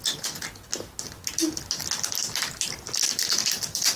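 Candy wrapper crinkling and crackling in the fingers as a sweet is unwrapped: a fast, irregular run of small crackles, busier in the second half.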